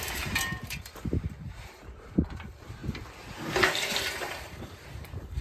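Aluminium wheel line irrigation pipe and wheel being rolled by hand, rumbling and knocking as it turns, with a sharp knock about halfway through and a rushing swell near four seconds in.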